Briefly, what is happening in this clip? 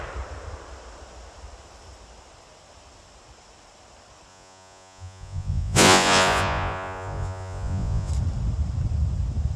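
Rifle gunshots at a range.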